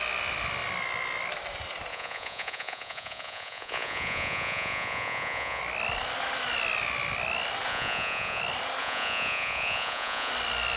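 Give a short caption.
Electric rotary polisher with a foam pad buffing compound on a painted truck door. Its motor whine wavers up and down in pitch as the pad is pressed and moved.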